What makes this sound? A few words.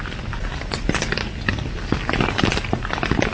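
fabric rustle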